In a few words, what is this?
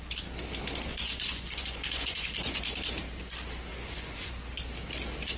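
computer keyboard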